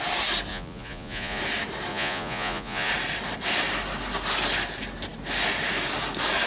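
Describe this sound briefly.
A 3/4-inch flat watercolour brush dragged over rough watercolour paper in a series of short, soft, scratchy strokes. These are broken strokes that leave bits of the white paper showing through.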